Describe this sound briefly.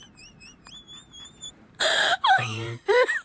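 A high warbling tone over soft rhythmic ticks.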